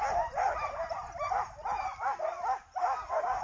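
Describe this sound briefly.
A team of sled dogs barking, yipping and whining excitedly, many dogs at once in a continuous chorus.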